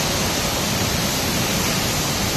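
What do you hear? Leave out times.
A steady, loud noise of glassworks machinery and open gas burner flames heating glass containers on a rotary machine.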